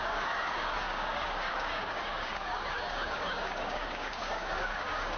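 Studio audience laughing hard, with some clapping mixed in.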